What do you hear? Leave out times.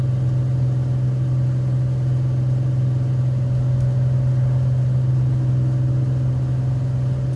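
Isuzu Trooper with a bad transmission, heard from inside the cabin while driving: a loud, low, steady drone with a stack of overtones.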